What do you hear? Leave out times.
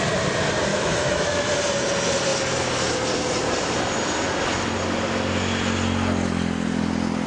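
Airbus A320neo jet on landing approach passing overhead.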